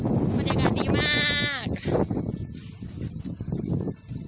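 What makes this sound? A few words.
wind noise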